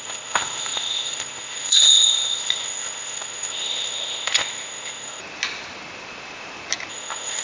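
Metal revolver and steel screwdriver being handled on a work mat: a few sharp clicks and taps. The loudest comes about two seconds in, a metallic clink with a short ringing tail, and the screwdriver is set into a grip frame screw on the underside of the Colt Open Top revolver.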